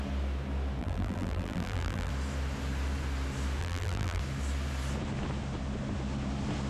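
Fishing boat's engine running steadily under way, a constant low hum, with water rushing and splashing along the hull.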